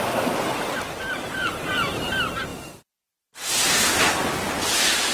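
Open-sea wave noise with gulls giving several short cries over feeding water. It cuts off abruptly about three seconds in, and after half a second of silence a rushing water noise returns and swells twice.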